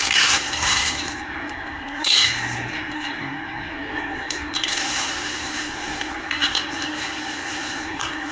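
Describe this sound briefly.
Plastic packaging crinkling in a few bursts, with scattered clicks and taps of plastic Lego Duplo pieces being handled and set down on a tiled floor, over a steady hum with several fixed tones.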